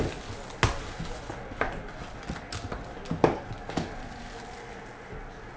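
Cellophane shrink-wrap being torn off a 2022 Topps Tier One trading-card box and the box opened. Crinkling, with several sharp cracks and taps; the loudest come about half a second in and about three seconds in.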